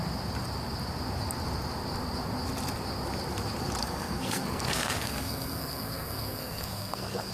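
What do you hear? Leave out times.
Steady, high-pitched drone of forest insects, with a few scattered clicks and knocks.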